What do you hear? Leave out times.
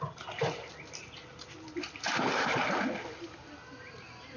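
Macaques splashing in a shallow pool.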